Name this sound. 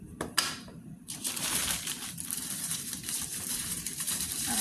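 packaging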